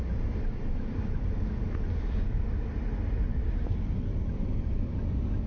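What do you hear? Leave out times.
Steady low road and engine rumble inside the cabin of a moving Toyota car.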